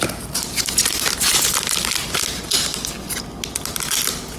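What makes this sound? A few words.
foil wrapper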